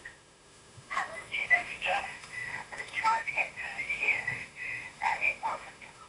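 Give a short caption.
An elderly woman's voice on a recorded voicemail message, played back through a mobile phone's small speaker, thin and narrow in sound like a phone line.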